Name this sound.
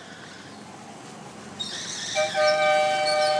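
air horn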